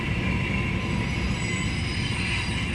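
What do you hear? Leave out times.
CSX freight cars rolling slowly past on the rails: a steady rumble and hiss of wheels on track.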